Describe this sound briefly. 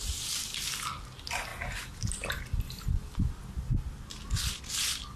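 Wet squelching and rustling of finely chopped leafy greens being squeezed and pressed down by hand into water and molasses in a plastic fermenting bucket, with irregular soft knocks against the bucket, as the greens are pushed under the liquid for fermented plant juice.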